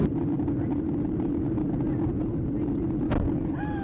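Steady airliner cabin noise, the even low rumble of the jet engines and airflow heard from a window seat. A single sharp click comes about three seconds in.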